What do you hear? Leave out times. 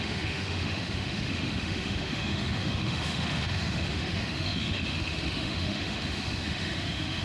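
Double-stack intermodal freight train's well cars rolling past.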